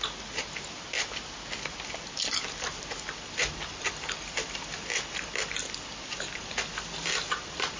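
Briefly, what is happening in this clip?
Close-miked mouth chewing a mayonnaise crab salad with crunchy raw cabbage and cucumber.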